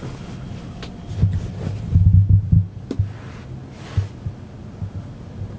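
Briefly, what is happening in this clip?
Rustling and soft bumps of a person shifting about and lying down on upholstered RV bed cushions.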